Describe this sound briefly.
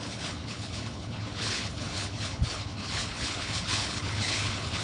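Two children bouncing and scuffling on a trampoline: repeated soft scuffs and thuds from the mat and springs.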